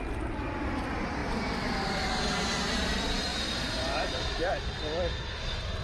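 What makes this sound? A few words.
airplane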